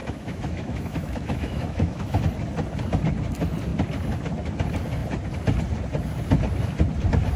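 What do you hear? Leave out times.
Pedal boat under way: a steady low rumble with small irregular splashes and clatter from the pedalled paddle wheel, mixed with wind buffeting the microphone.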